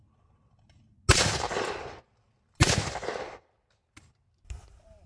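Two shotgun shots about a second and a half apart, each followed by a short ringing decay: a Beretta 686 over-and-under firing both barrels at a pair of clay targets.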